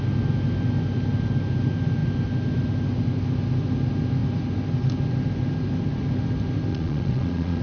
Aeropuerto Internacional El Dorado, Bogotá, Colombia - DESPEGUE DE AVION PEQUEÑO
AMBIENTE INTERIOR AVION ATR 42 RECORRIDO PISTA Y DESPEGUE, GRABACIÓN STEREO X/Y TASCAM DR-40. GRABADO POR JOSE LUIS MANTILLA GOMEZ.